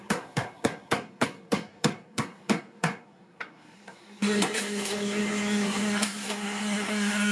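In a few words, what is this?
hammer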